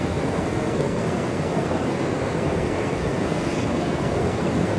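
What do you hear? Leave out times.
Steady rushing of water as an elephant swims and splashes through a canal.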